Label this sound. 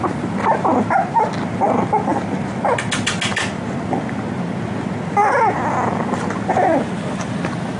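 puppy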